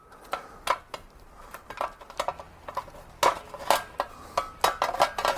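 Clicks, clinks and light rattles of a motorcycle's front cowling being worked free by hand and its wiring pushed through, with the clatter growing denser about halfway through.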